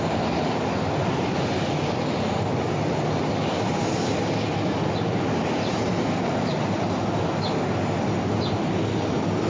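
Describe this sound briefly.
Steady loud rumble and hiss of aircraft engines running on an airport apron.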